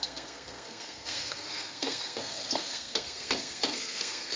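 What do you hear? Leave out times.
Egg and vegetables sizzling in a hot steel wok while a metal ladle scrapes and clanks rapidly against the wok in stir-frying.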